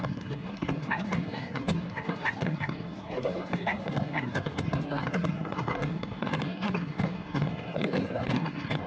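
Aerial fireworks display: shells bursting overhead in a rapid, irregular run of sharp bangs and crackles, several a second.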